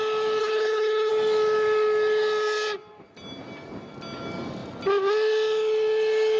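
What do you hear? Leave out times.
Steam whistle of the Union Pacific No. 119 replica 4-4-0 locomotive sounding the grade-crossing signal: long, long, short, long.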